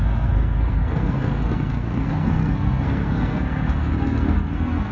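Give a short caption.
City road traffic: the engines of a passing minibus and cars running over steady road noise, with a few brief high chirps.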